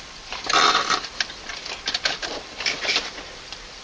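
A USB-C power cable being handled, unplugged and plugged into a 100-watt power delivery charger: a brief rustle about a second in, then a few light plastic clicks and taps.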